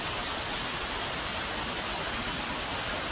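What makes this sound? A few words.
noise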